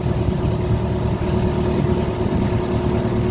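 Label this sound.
boat engine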